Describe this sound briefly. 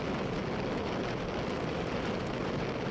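Steady rush of wind and engine noise from a motorcycle riding at speed, with no change in pace.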